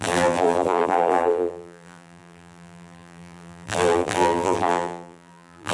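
Toy dart rifle firing with a sharp snap, followed each time by paper cups toppling and clattering down onto the board and floor. This happens twice, at the start and about four seconds in, and a third shot comes near the end.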